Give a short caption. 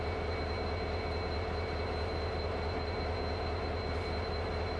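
WDP4 diesel-electric locomotive's two-stroke EMD 16-cylinder engine idling close by: a steady, loud engine drone with a thin high whine on top and a few faint clicks.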